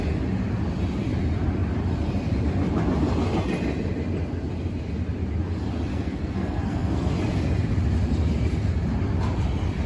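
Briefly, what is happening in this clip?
Double-stack intermodal well cars of a CSX freight train rolling past close by: a loud, steady rumble of steel wheels on the rails.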